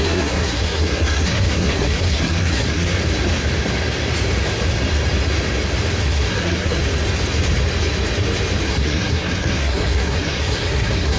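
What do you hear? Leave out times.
Freight train cars rolling past in a steady rumble, their wheels clicking and clacking over the rail joints.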